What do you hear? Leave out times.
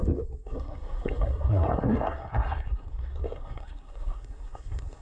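Underwater water noise picked up by a diver's camera: a steady low rumble with gurgling.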